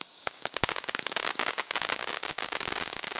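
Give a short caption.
Firework fountain (ground volcano) spraying sparks with a dense, rapid crackling over a steady hiss.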